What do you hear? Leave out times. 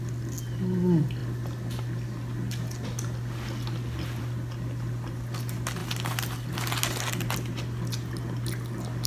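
A cat meows.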